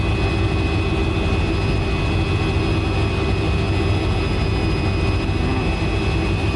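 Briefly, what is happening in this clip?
Helicopter in flight heard from inside the cabin: a steady heavy rumble from the rotor and engine, with several steady whining tones on top, unchanging throughout.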